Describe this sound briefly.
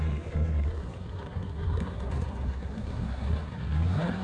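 GAZ-69 jeep's four-cylinder side-valve petrol engine idling.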